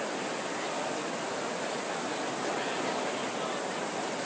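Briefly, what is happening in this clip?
Many Concept2 air-resistance rowing machines running at once, their fan flywheels making a steady rushing whoosh.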